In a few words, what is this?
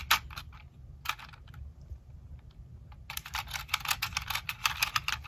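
Lego mechanism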